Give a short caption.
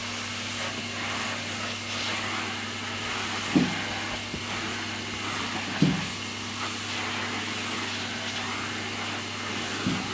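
Vacuum cleaner running steadily, a constant hum under the hiss of its suction through a wand and crevice nozzle.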